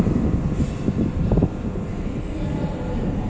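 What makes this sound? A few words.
metro train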